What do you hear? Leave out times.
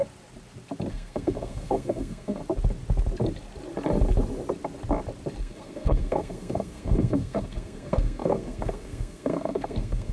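Sprint kayak under way, heard up close from its deck: repeated paddle blades catching and pulling through the water with splashing, over the wash of water along the hull.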